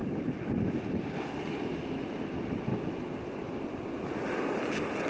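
Wind buffeting the camera microphone in irregular low gusts over the steady wash of sea surf.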